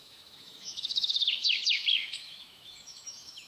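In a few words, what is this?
bird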